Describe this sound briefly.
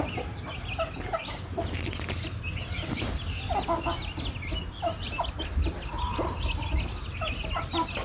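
Backyard chickens clucking as they forage, with many short, scattered clucks over a low background rumble.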